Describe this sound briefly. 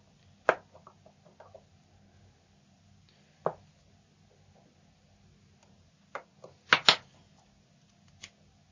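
Sharp metallic clicks and taps from an Ikon lock cylinder being handled as its retaining rings are worked at by hand; the rings are not coming loose. The clicks come scattered in small clusters.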